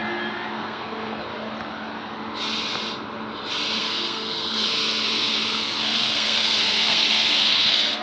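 Running noise of passenger trains on adjacent tracks, heard from aboard a coach: a steady rumble of wheels on rails with a low hum underneath. A loud hiss comes and goes, grows strongest in the second half and cuts off suddenly near the end.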